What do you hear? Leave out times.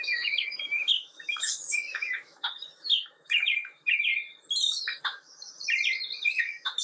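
Birdsong: a busy run of high chirps and warbling phrases.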